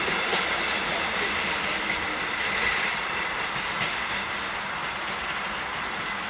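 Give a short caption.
MÁV V43 electric locomotive hauling passenger coaches past at close range.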